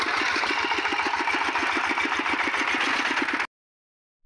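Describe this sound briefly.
Single-cylinder diesel engine of a công nông two-wheel tractor running close by, a fast, steady chugging.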